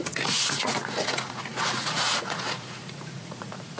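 Cardstock being handled and slid against paper on a work surface: two short spells of paper rustling, about half a second in and about two seconds in, then a few faint taps.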